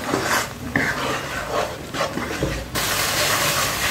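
A spatula scraping and stirring thick masala paste in a nonstick kadhai, in soft repeated strokes. About three seconds in, this gives way to a faint steady sizzle as the paste fries on low flame to cook out its raw taste.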